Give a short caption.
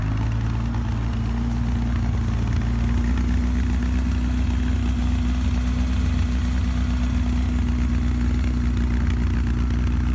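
Robin Hood kit car's rebuilt Ford Pinto four-cylinder engine, bored out to 2.2 litres, idling steadily, its idle speed shifting slightly a few times.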